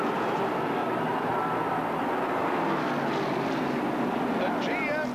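NASCAR Cup stock car V8 engines droning steadily over the noise of a large grandstand crowd, as heard through a TV race broadcast. A man's voice begins near the end.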